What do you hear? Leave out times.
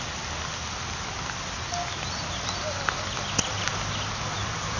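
Rain falling on the leaves of a blossoming pear tree.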